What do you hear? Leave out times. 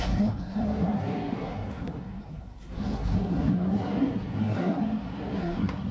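Classic Datsun Z-car's engine running and being revved in repeated blips, its pitch rising and falling again and again.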